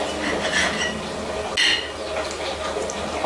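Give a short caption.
Scattered sharp clinks and knocks over a faint steady room hum.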